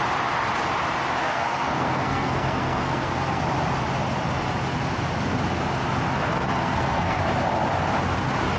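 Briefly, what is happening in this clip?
Dodge Ram pickup's engine idling steadily, a low hum under an even hiss.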